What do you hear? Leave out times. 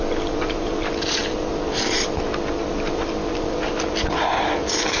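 Eating cold naengmyeon noodles from broth: several slurps of noodles with chewing and small wet mouth clicks between them.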